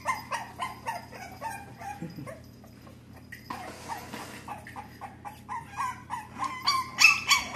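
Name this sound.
puppy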